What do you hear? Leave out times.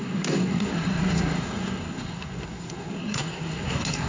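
Handling noise from a TV power-supply circuit board and its wires: rustling and scattered sharp clicks and rattles, over a faint steady low hum.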